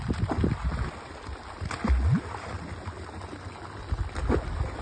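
Water gushing from a pipe into a pond, a steady splashing, with a few sharper splashes as young sturgeon are tossed into the water to stock the pond.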